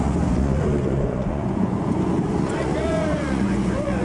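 Car engine running at low speed, a steady low drone, as a car drives slowly past. A voice is heard briefly near the end.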